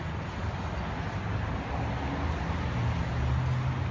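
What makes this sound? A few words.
traffic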